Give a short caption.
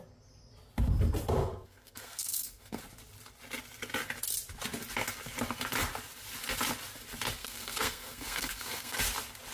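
Delivery package being opened and unwrapped by hand: irregular packaging rustles and handling knocks.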